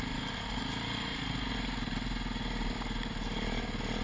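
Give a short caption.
KTM dirt bike's engine running at low speed with the throttle rising and easing.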